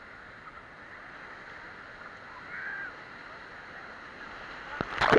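Steady sea and surf noise at the water's surface, then near the end a sudden loud splash and gurgle as the camera is plunged underwater.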